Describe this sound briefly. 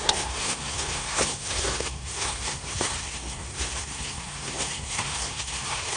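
Plastic bag worn over a hand crinkling and rustling as it rubs chili paste over a raw whole chicken in a steel pot, with many small clicks and taps.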